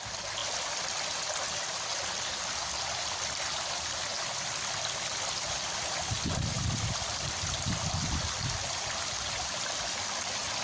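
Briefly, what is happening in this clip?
Steady rush of flowing water, even and unchanging.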